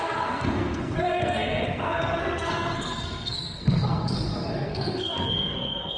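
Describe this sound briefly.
Indoor basketball game in a large, echoing gym: players' voices calling out over the ball bouncing on the hardwood floor.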